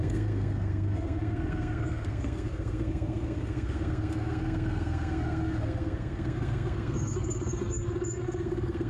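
Quad (ATV) engine running steadily at low revs under light throttle.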